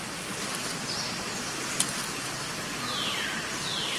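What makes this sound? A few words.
dry leaves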